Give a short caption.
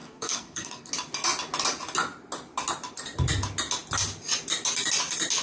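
Fork beating egg in a small stainless steel tumbler, clinking quickly and unevenly against the metal in runs of taps.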